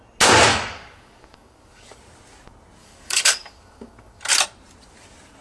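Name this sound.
rifle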